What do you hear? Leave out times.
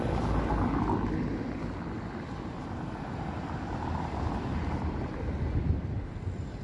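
Traffic noise from vehicles passing on a city street.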